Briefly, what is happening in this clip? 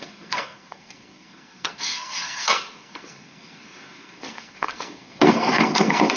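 Nylon caulking gun (MK H40PS) being handled: a few sharp plastic clicks and knocks.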